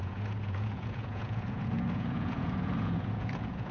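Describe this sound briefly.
Smartphone alarm going off.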